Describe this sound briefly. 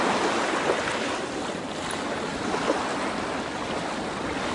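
Ocean surf: waves washing in and drawing back.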